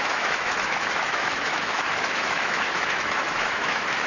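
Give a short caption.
A large audience applauding steadily, a dense even clatter of many hands clapping.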